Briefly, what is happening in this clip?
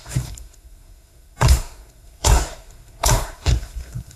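Hands squishing and pressing into thick slime: about a dozen sharp smacks and pops, irregularly spaced, with soft crackling between them as air is squeezed out.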